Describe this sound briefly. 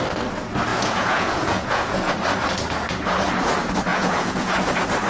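Gloved hands pressing and smoothing a grainy dough mixture flat in a metal baking tray, making repeated irregular rubbing and scraping strokes.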